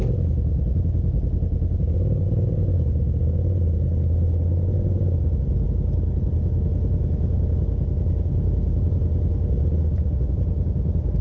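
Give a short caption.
Polaris RZR side-by-side's engine running steadily, with a constant low rumble and no revving.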